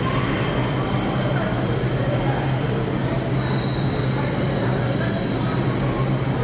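New York City subway train running through a station: a loud, steady rumble with a high, steady wheel squeal over it.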